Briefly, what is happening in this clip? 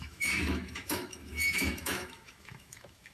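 A cat crunching dry kibble from its food bowl, with the bowl clinking.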